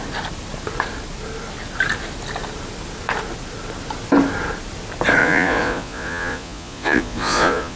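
Scattered small clicks, knocks and short rustles of parts and tools being handled at a workbench. The loudest is a knock about four seconds in, with longer rustles soon after and again near the end.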